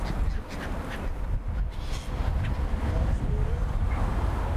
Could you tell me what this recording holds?
Content warning
I recorded it in South Queensferry under the bridge near the Forth Railway Bridge, Scotland. On recording, you can hear traffic on the road and gulls and sounds from there. Conversations.
car, cars, conversations, field-recording, road, seagulls, street